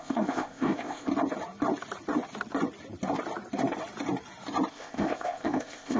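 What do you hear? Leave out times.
Wet, rapid irregular patter and slapping of small live fish flapping in a mesh net and against a plastic drum as they are emptied into it.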